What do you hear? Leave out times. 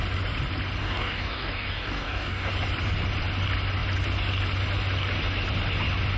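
Distant KiHa 40-series diesel railcar approaching.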